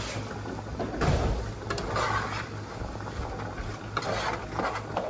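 Off-camera kitchen work: a steady low hum with scattered knocks, clatter and brief rushing noises.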